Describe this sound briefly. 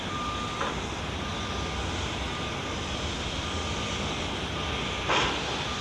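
Heavy construction machinery running.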